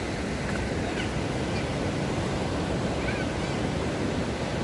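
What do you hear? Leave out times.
Sea surf washing steadily onto the shore and against the rocks.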